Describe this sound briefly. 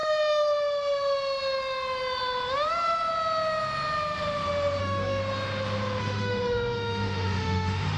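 Fire engine's mechanical Q siren winding down in long, slow falling wails.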